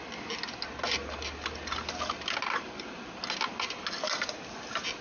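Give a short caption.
Irregular clicks and light clatter of a diecast front-loader garbage truck model's forks and a toy dumpster being worked by hand, the forks lifting and tipping the dumpster.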